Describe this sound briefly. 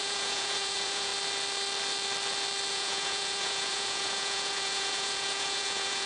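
A Funjet's HET 2W25 brushless motor and 6x4 APC propeller running steadily in flight: a high-pitched whine with overtones.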